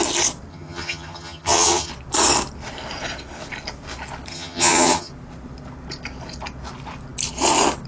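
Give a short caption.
A person slurping noodles from a bowl of cold noodle soup: about nine short, loud slurps spread through, with quiet chewing in between.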